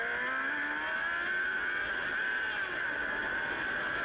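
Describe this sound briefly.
Motorcycle engine accelerating from a stop.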